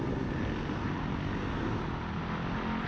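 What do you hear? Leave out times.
Single-cylinder four-stroke dirt bike engine under way off-road, its pitch rising and falling repeatedly as the throttle opens and closes through the gears, over a constant rush of wind and riding noise.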